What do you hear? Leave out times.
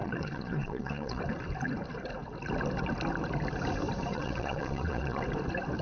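Underwater sea ambience picked up by a diving camera.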